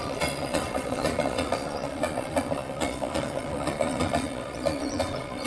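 A train running on rails: a steady engine hum with regular clicking, about three clicks a second, like wheels passing over rail joints.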